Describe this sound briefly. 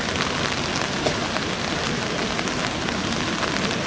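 Steady rain falling, an even hiss with many small drop ticks scattered through it.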